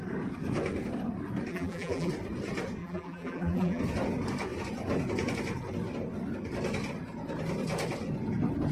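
Cabin noise of a Budiman intercity bus on the move: a steady low rumble of engine and tyres, with short rattles about once a second.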